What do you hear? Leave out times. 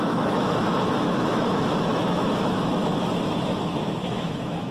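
A passing vehicle's rushing road noise.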